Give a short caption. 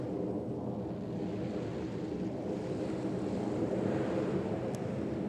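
Jet noise from a USAF F-15 fighter's twin turbofan engines as it manoeuvres overhead.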